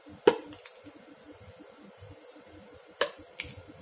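A metal spoon clicking against a plastic measuring cup and ketchup bottle as tomato ketchup is spooned in: one sharp click about half a second in, then two lighter ones a little after three seconds.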